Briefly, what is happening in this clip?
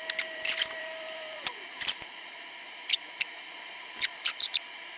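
Small sharp clicks and taps of metal tweezers and a soldering iron tip against a circuit board while a tiny surface-mount capacitor is placed and soldered.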